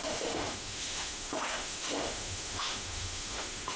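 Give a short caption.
Metal slotted spatula stirring and scraping a frying tomato-onion masala in a steel pan, in irregular strokes and taps over a soft sizzle.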